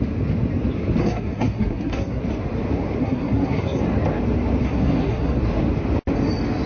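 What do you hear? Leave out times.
Passenger train running along the line: a steady rumble of wheels on rail with scattered clicks over the rail joints.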